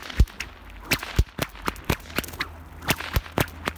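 A whip swung in continuous loops, cracking in a rapid, uneven series of sharp cracks, roughly three to four a second.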